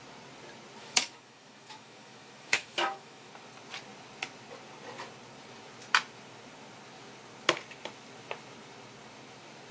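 Irregular sharp knocks and clicks of kitchen work: utensils set down and tapped against a cutting board and counter, about nine in all, the loudest about a second in, near the middle and about three-quarters through.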